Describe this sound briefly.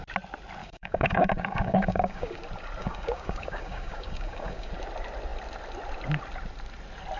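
Water moving around a microphone held underwater: a steady muffled wash.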